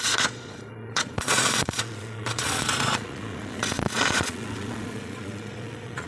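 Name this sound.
scraping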